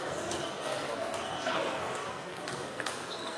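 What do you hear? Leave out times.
Table tennis ball clicking off rackets and the table in short rallies, echoing in a large hall over background voices.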